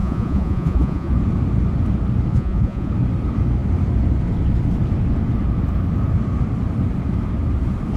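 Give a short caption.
Cabin noise of an N700-series Shinkansen running at speed: a steady deep rumble from the running gear and rails.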